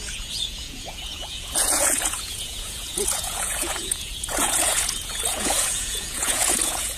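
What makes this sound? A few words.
wading footsteps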